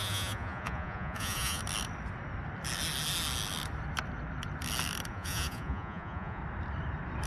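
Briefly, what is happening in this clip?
Fishing reel whirring in about a dozen short bursts, over a steady low rumble.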